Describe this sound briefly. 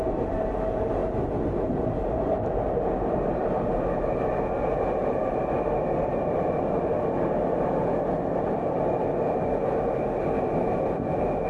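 Tokyu 9000 series electric train with early Hitachi GTO-VVVF control, heard from inside while running at speed: a steady rumble of wheels on rail, with a whining tone that drifts slightly up and down in pitch.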